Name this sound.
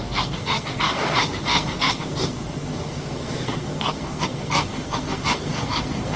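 dog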